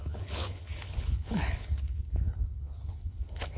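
A crisp sweet persimmon being bitten and chewed: a crunchy bite about half a second in, another about one and a half seconds in, then quieter chewing with a few small clicks near the end.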